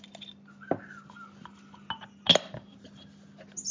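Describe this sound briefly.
Steel parts of a pneumatic impact wrench's hammer mechanism clinking and knocking as the hammer cage is fitted onto the anvil shaft and the cast housing is slid over it, in a string of sharp separate clinks.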